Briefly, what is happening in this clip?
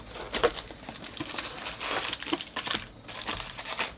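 Plastic trading-card pack wrappers crinkling and rustling as they are handled, in irregular bursts.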